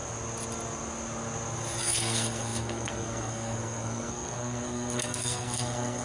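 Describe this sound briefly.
Steady low hum together with a constant high-pitched whine.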